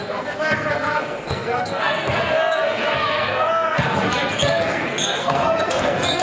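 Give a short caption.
Live basketball game sounds in a gymnasium: voices of players and crowd calling out and a ball bouncing on the hardwood floor.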